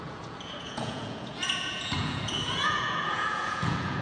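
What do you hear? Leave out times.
Volleyball being struck and thudding on a gym floor, several separate sharp hits, with young players' voices calling in between.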